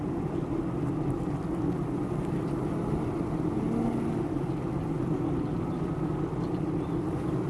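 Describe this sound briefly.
Many honeybees from a hive buzzing in a steady, unbroken hum.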